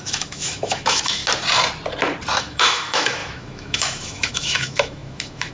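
Folded cardstock pieces being handled and laid down on a cutting mat: an irregular run of paper rustles, light taps and clicks.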